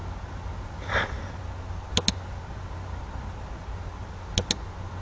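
Computer mouse double-clicking: three quick pairs of clicks about two seconds apart, with a soft breath about a second in, over a faint low hum.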